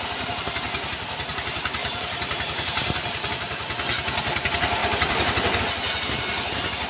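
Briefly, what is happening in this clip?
Diesel engine running steadily, driving a bandsaw as it rips boards from a log.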